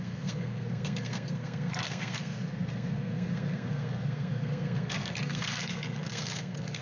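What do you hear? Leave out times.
Scattered light clicks and taps of chopsticks and metal tongs on bread and an air-fryer wire rack.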